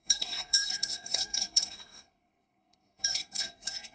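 Quick runs of ringing clinks and knocks of ceramic bowls against a steel cooking pot, about five knocks a second, in two bursts with a pause of about a second between.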